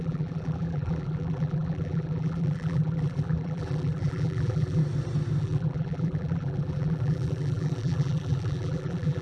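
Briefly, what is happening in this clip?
Grizzly wood lathe running with a steady hum while a turning tool cuts the spinning wood blank in repeated scraping passes.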